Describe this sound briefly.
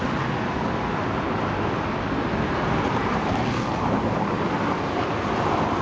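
Steady city road traffic noise, a continuous rumble of passing vehicles with a few faint ticks.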